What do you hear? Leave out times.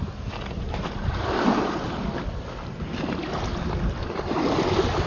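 Wind buffeting the microphone with a steady low rumble.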